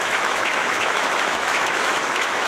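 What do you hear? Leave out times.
Audience applauding.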